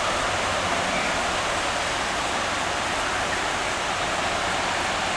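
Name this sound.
straw rustling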